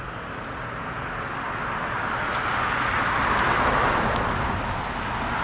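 A car on the road driving past, its tyre and road noise swelling and then easing off.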